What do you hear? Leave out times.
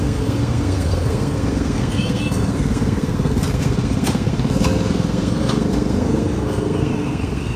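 Road traffic: a steady wash of engines and tyres.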